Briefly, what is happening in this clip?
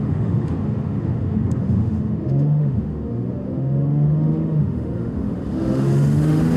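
BMW G80 M3's S58 twin-turbo straight-six breathing through a Fi Exhaust valvetronic catback with its valves open, heard from inside the cabin under light acceleration. The engine note rises several times, and each rise is cut off by a short burst of noise before the pitch drops back.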